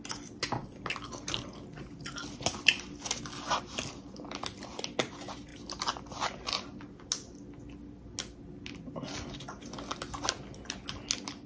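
A person chewing and crunching food, with many small irregular crisp clicks and crackles.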